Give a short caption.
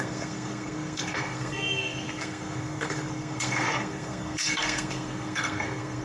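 Steel slotted spoon clinking and scraping against a steel kadhai while turning and lifting koftas frying in oil.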